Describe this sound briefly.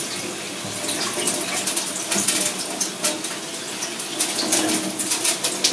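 Kitchen tap running and water splashing in a sink as rice is washed.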